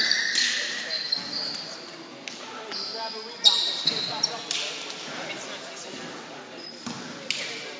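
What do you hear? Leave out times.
Basketball game in a gymnasium with a large hall's echo: a basketball bouncing and sneakers squeaking on the hardwood floor.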